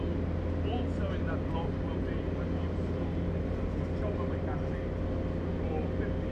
London Borough of Newham, UK - view over Olympic site
14 March 2012